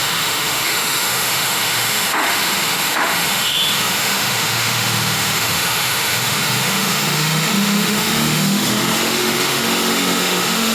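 Cordless hair clipper buzzing steadily as it blends a skin fade, its blade lever worked open and closed; its pitch wavers over the last few seconds. Two sharp clicks come about two and two and a half seconds in.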